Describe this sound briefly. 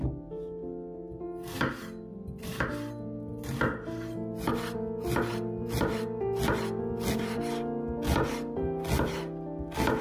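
Chef's knife dicing a peeled onion on a bamboo cutting board.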